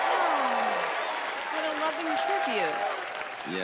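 Studio audience applauding, with shouted cheers over the clapping. The applause eases near the end as a man starts speaking.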